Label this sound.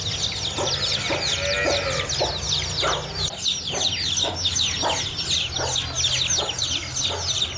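chickens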